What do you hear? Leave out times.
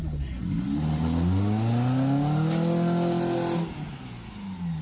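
Maruti Suzuki Zen 1000cc petrol engine revving up and dropping back several times as the car is driven, the pitch climbing and falling with each press and release of the throttle.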